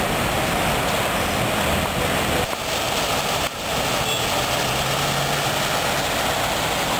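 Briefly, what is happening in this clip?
Steady city-street noise: road traffic mixed with the rush of a fountain's water spilling over low weirs.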